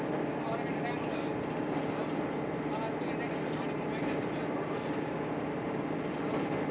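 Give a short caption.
Steady engine and road drone heard from inside a moving vehicle, with a constant low hum, and people talking in the background.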